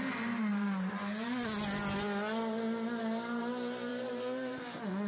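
Rally car engine running hard at high revs, its pitch held steady with brief dips about half a second in and near the end.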